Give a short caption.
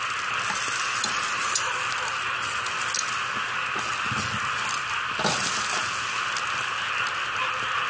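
Meat sizzling over hot charcoal in a wire grill basket: a steady hiss with a few sharp pops and crackles.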